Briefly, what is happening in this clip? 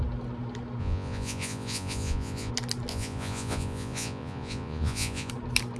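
Fingers and a fingernail picking and tugging at a sealed plastic packaging pouch, making irregular small crinkles and clicks, over a steady low hum.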